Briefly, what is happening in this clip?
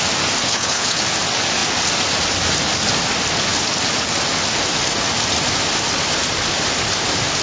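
Steady rain falling: an even, unbroken hiss of drops hitting the ground.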